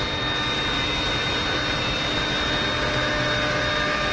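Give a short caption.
5-axis CNC router spindle running at a steady high whine as its straight bit mills a carving.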